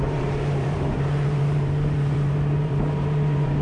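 A boat's motor running at a steady speed while under way: a constant low hum that holds one pitch throughout.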